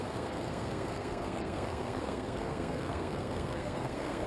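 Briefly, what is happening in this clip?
Steady rushing wind and wet-road tyre spray at highway speed, heard through a low-mounted action camera's microphone on a motorcycle, with no break or change.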